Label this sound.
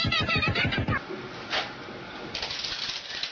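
cat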